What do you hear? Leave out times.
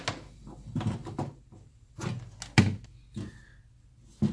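Handling noises from a metal rack-mount power supply case on a plywood workbench.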